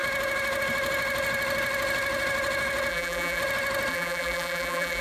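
HQ Sweet Sixteen sit-down longarm quilting machine running at a steady speed, its motor hum and whine carrying the rapid chatter of the needle stitching a free-motion swirl.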